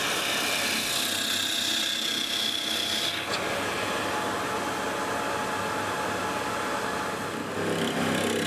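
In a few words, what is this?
wood lathe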